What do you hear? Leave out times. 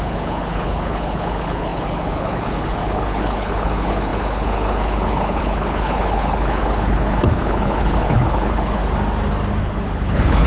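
Mercedes Actros 2445's 12.8-litre straight-six diesel idling steadily with a low hum.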